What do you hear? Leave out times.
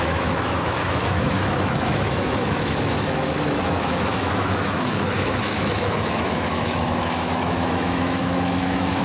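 Racing trucks' big turbo-diesel engines running hard around a race circuit, with a steady heavy drone and tyre and wind hiss. The engine note rises and falls as the trucks accelerate and pass.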